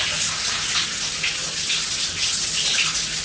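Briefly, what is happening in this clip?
Shower running: a steady hiss of water spraying onto a person and the tiled floor.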